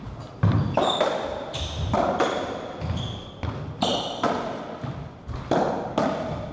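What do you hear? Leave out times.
Racketball rally on a squash court: the ball smacking off the strings, the walls and the wooden floor in quick succession, each hit ringing briefly in the enclosed court. Short high squeaks from the players' shoes on the court floor fall between the hits.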